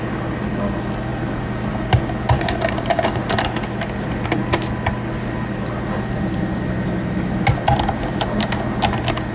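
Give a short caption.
Small screws and a screwdriver clicking against the sheet-metal cover of an HP server power supply as the cover is screwed back on.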